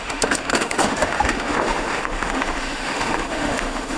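Bicycle riding over a rocky gravel trail: tyres crunching on loose stones, with sharp clicks and rattles as the bike jolts over rocks, thickest in the first second or so.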